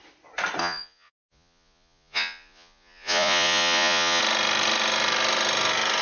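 A shaving-brush trimming machine with a toothed cutter starts suddenly about halfway through and runs steadily with a fast, even rattle as a brush knot is cut to length. Before it there are a few soft handling rustles and one sharp click.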